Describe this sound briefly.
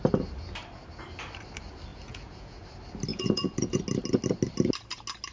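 Fork beating an egg in a small ceramic bowl.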